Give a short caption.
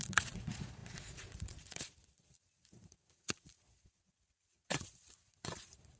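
Hands digging through loose garden soil and pulling sweet potatoes free of their roots.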